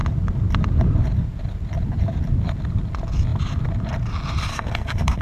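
Hiker's footsteps crunching and scuffing on sandy, gravelly desert ground, with low wind rumble on the microphone. The steps come as irregular crunches, bunched more closely about four and a half seconds in.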